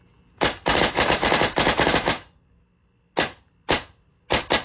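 Electric airsoft rifle with a dual-sector-gear (DSG) gearbox and SHS motor firing on semi-auto, since its DE MOSFET is not set up for full auto with a DSG: a fast run of about a dozen sharp shots starting under a second in, two single shots a little after the middle, then another fast string near the end.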